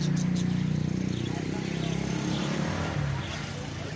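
A motor vehicle's engine running nearby, loudest at first and fading away after about three seconds, with a few brief budgerigar chirps right at the start.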